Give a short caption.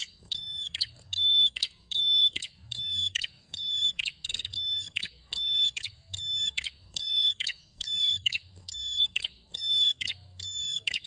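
A tailorbird calling a short, sharp, high note over and over, each note ending in a quick downward flick.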